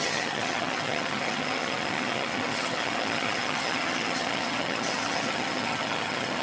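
Steady rushing hiss from a steamer pot boiling on a commercial kitchen stove, with a brief metallic sound at the start as the steel steamer lid is lifted.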